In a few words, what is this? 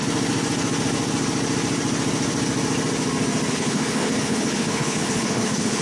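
air compressor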